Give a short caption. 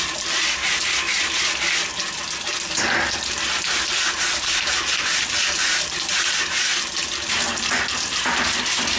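A stiff plastic-bristled brush scrubbing a rusty fluted metal roller under running water, rapid scratchy strokes over the splash of water onto a steel grating.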